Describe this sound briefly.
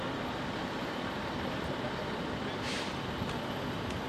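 Steady rumble of running vehicles.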